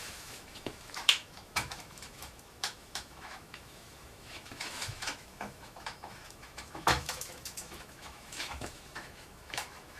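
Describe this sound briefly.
Irregular clicks, knocks and rustling of plastic parts and wiring being handled as a cable is worked loose from a removed car bumper cover.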